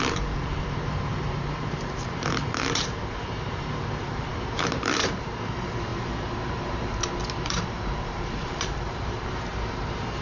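Knife cutting an alligator gar's meat away from its backbone: short crisp scraping strokes, mostly in pairs, every couple of seconds, over a faint steady hum.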